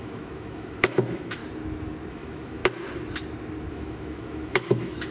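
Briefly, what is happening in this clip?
Staple gun firing staples through carpet into a wooden box.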